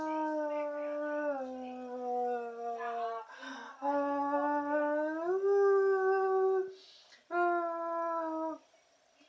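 A man singing a cappella: long held wordless vowel notes that slide down or up between pitches, with short breaks about three and a half and six and a half seconds in and a brief pause near the end.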